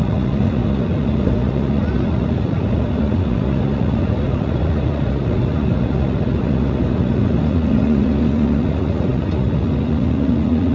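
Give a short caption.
Cabin noise of an Airbus A320neo with CFM LEAP-1A engines: a steady, loud rush of airflow and engine drone.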